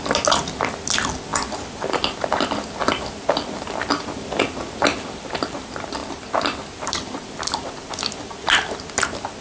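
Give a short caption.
Close-up chewing of a vanilla crème brûlée macaron with a torched-sugar top: quiet, irregular wet mouth clicks and small crunches.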